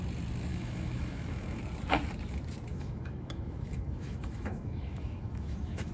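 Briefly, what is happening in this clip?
Steady low outdoor rumble starting just after a brief silence, with scattered small clicks and knocks from handling the bags on a loaded bikepacking bike.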